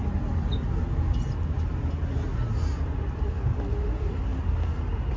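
Steady low rumble inside the moving Roosevelt Island Tram cabin as it rides along its cables.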